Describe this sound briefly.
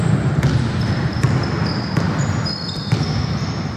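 Basketball being played on a hardwood gym court: many short, high-pitched sneaker squeaks, the ball bouncing, and indistinct players' voices.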